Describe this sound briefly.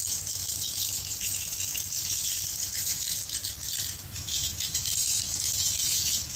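Iron filings shaken from a small plastic container, a faint rapid rattling and pattering of grains falling onto a paper-covered board.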